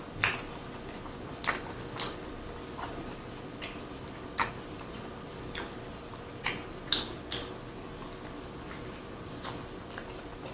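Close-miked chewing of a mouthful of steak burrito: faint, irregular wet mouth clicks and smacks, about a dozen over ten seconds.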